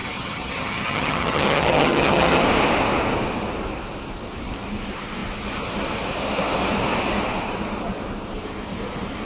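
Small waves washing onto a pebble beach, swelling and fading twice in slow surges, with wind rumbling on the microphone.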